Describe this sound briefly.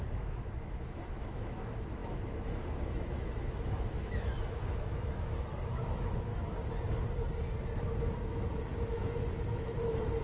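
Steady heavy rumble of wind and road traffic on a moving bicycle's microphone.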